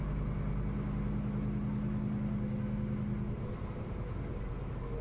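Scania N320UB city bus's five-cylinder diesel engine running as the bus drives, heard from inside the passenger cabin. Its steady drone eases off about three and a half seconds in.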